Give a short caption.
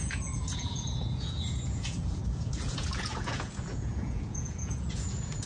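Scattered clicks and wet crackles over a steady low rumble, with short high bird chirps now and then.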